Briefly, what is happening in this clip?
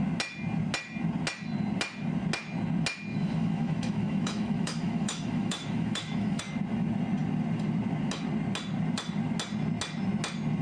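Hand hammer striking red-hot steel on an anvil.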